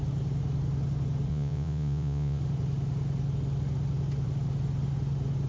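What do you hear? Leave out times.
Airboat engine and propeller running steadily at cruising speed: a loud, even drone that holds one pitch throughout.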